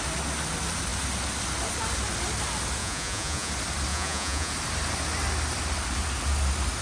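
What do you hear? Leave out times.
Fountain jets of water splashing steadily into shallow stone pools, a constant hiss of falling water.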